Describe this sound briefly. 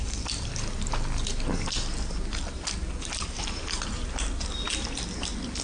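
Two people chewing and eating by hand, luchi (puffed fried bread) with potato curry: many short, irregular mouth clicks and soft chewing sounds.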